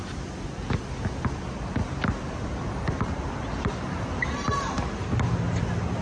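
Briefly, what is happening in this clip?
Basketball being dribbled on a hard outdoor court.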